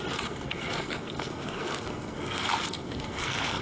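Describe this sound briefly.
HuiNa remote-control toy dump truck with a toy excavator on board, its small electric motors whirring in short spurts as it rolls over gravel, with crunching and a few sharp plastic clicks.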